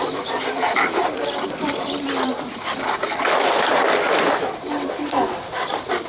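A Saint Bernard and a wolf play-fighting, with short low dog vocalizations and scuffling in the snow. The busiest, loudest scuffle comes a little past halfway, and a sharp click follows near the end.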